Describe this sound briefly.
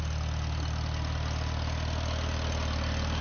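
Tractor engine running steadily while pulling a plow through the soil.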